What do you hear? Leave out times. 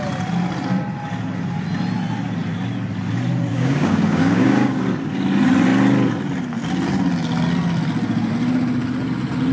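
Ultra4 rock-racing buggy engines revving hard as the buggies climb over boulders, the pitch rising and falling in repeated bursts of throttle.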